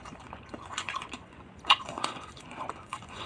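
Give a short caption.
Close-up chewing and biting of crunchy fried duck in sweet soy sauce, with irregular crunches and wet mouth smacks.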